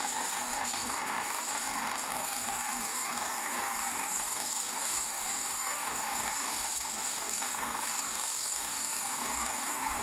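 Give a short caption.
Wood lathe running while a gouge cuts the face of a spinning glued-up stacked bowl, a continuous hiss of shavings coming off that swells and eases as the cut goes, over a steady high whine.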